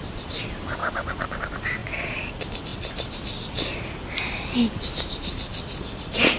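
Quick runs of scratching and rubbing on a fleece blanket as puppies' paws scramble about and a hand moves among them, with a louder scuff near the end.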